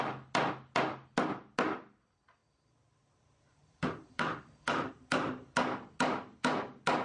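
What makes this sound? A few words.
hammer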